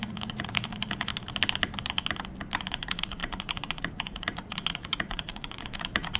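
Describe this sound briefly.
Continuous typing on a Time RE mechanical keyboard: lubed OP Black switches in an aluminium plate, GMK doubleshot ABS keycaps and lubed stabilizers. A steady stream of keystrokes with a couple of short pauses.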